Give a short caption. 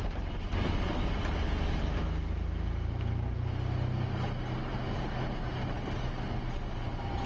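Engine and tyre noise of a car driving through town streets, a steady low rumble.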